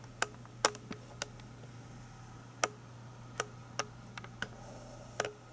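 Hands handling a boxed collectible figure: scattered sharp clicks and taps on the packaging, about a dozen at irregular intervals, over a faint steady low hum.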